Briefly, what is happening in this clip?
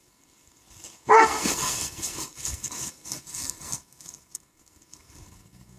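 A Briard barking.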